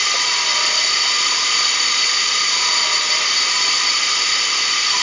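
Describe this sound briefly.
Steady hiss of compressed air escaping from a rotary air-bearing test bed, with high whining tones held steady over it.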